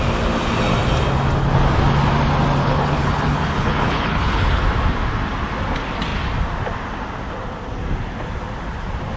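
Car traffic on the road beside a moving bicycle, with a steady engine hum from a passing vehicle for a couple of seconds early on, easing off in the second half.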